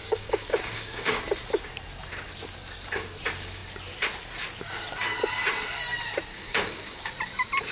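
Chickens, a rooster and a hen, pecking at feed, their beaks making sharp irregular clicks on the feeder, with soft clucking and a longer call about four and a half seconds in.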